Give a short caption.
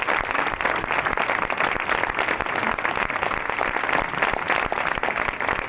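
Audience applauding.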